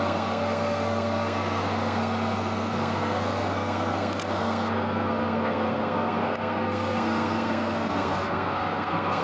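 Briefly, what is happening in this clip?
Large Fendt tractor's diesel engine running steadily as it pulls a silage trailer, its engine note shifting a couple of times.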